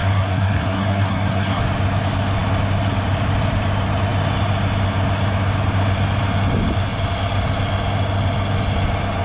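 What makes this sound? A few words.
diesel machinery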